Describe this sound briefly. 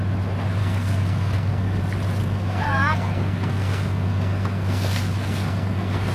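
Speedboat engine idling with a steady low hum while water laps and splashes against the hull, with wind on the microphone. A few brief high-pitched cries break in.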